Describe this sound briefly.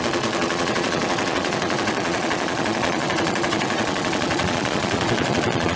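Many machine guns firing full-auto at once along a firing line, a loud continuous din of overlapping fire.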